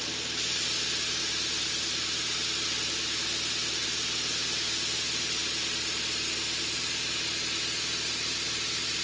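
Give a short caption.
Wheat seed pouring from bags into the steel seed box of a grain drill: a steady, unbroken hiss of grain running onto metal and onto the growing pile of seed.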